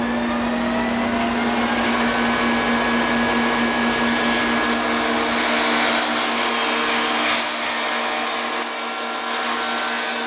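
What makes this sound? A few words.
shaper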